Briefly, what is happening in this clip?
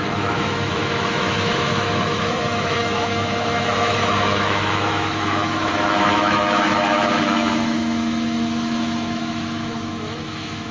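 Radio-controlled scale model Bell UH-1N / 412 twin Huey helicopter in flight: a steady whine of several pitches under the rush of its rotor blades.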